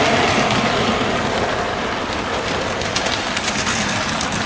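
Bachmann S&D 7F 2-8-0 model locomotive running along the track hauling a rake of coaches: a steady rolling noise from the wheels and motor, with a few light clicks in the second half.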